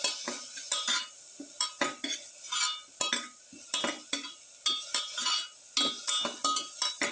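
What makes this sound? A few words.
stirring spatula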